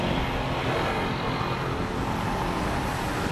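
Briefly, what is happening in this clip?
City street traffic: a steady rumble of passing cars and buses with a low engine hum.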